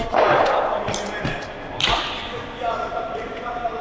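Feet landing on a rubber indoor track during hurdle hops, echoing in a large sports hall; the two loudest landings come about a third of a second in and at two seconds.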